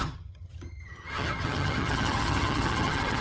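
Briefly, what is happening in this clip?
Cordless drill drilling into a wooden birdhouse.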